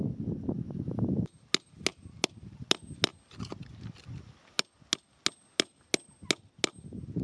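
Gravelly soil and stones crunching and scraping as they are dug, then a series of sharp knocks, about three a second with a short pause midway, as a small hand digging tool strikes the stones.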